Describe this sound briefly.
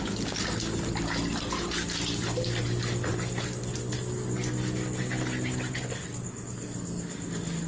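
Water poured from a mug over a person's head, splashing onto concrete.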